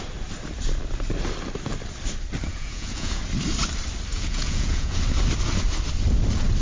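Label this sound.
wind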